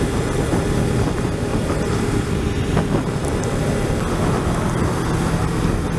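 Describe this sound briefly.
Kawasaki Ninja 300's parallel-twin engine pulling away and accelerating through the gears.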